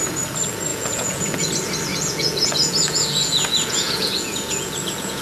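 A small songbird singing a run of quick, swooping high notes from about one and a half seconds in until about four and a half seconds, over a quiet outdoor background with a faint steady high whine.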